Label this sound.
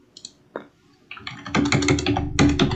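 keyboard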